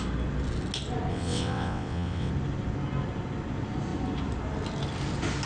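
Two sharp clicks about half a second in, from the metal fluted pastry wheel knocking against the board while cutting dough, over a steady low hum.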